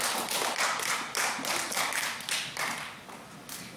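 An audience applauding with quick, irregular hand claps that thin out and die away about three seconds in.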